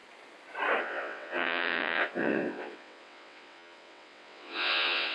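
A person breathing close to a microphone: a few noisy breaths with no voice in them, the loudest about one and a half seconds in and another near the end.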